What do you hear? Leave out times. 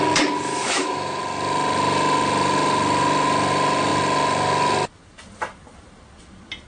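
Hydraulic press pump and motor running with a steady hum and whine as the ram crushes a steel oxygen cylinder.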